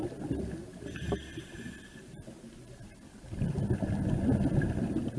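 Scuba diver breathing through a regulator underwater: two long bursts of rumbling exhaled bubbles, with a shorter hiss of an inhalation between them.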